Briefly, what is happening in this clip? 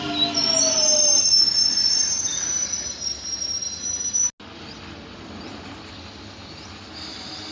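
London Underground 1996 Stock Jubilee line train with its traction motor whine falling in pitch as it slows.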